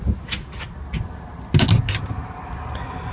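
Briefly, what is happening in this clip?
A small cabinet door being opened: a few soft knocks.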